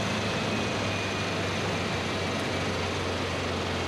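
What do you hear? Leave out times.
VW Beetle's air-cooled flat-four engine pulling the car along the road on a test drive, its carburetor freshly cleaned and its main jet leaned out from a 175 to a 135 to cure rough running.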